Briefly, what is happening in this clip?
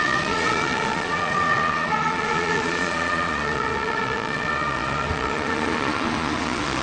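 German two-tone sirens (Martinshorn) on fire engines going past, each stepping back and forth between two pitches. For the first part they are mixed with heavy truck engine and tyre noise.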